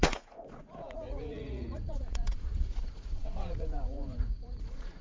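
A single 12-gauge shotgun blast about half a second in, fired at a teal flying over the decoys.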